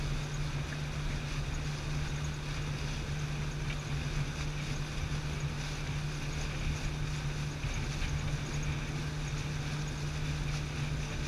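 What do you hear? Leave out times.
Pontoon boat under way at a steady cruise: the motor's even drone with a constant low hum, mixed with wind on the microphone and water rushing past the hull.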